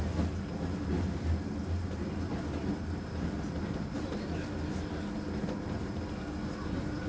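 DisneySea Electric Railway's elevated electric train running on its track, heard from inside the car: a steady low rumble of wheels on rail with a faint steady whine above it.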